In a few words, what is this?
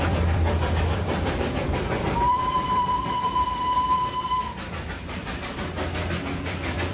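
steam whistle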